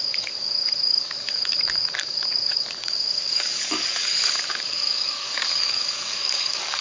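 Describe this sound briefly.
Crickets chirring in one steady high tone, over scattered clicks and rustles of food being handled at a portable gas stove.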